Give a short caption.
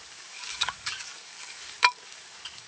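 Small wood kindling fire crackling while split kindling sticks are laid across it, the wood clattering and knocking together.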